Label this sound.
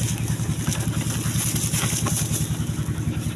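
engine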